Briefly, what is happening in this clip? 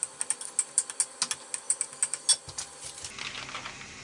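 Knife tapping and scraping rapidly against a glass baking dish while crushing steamed baby potatoes.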